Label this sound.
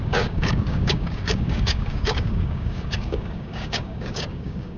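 hand saw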